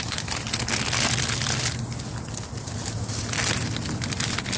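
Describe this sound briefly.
Clear plastic bag crinkling in irregular crackles and rustles as it is handled.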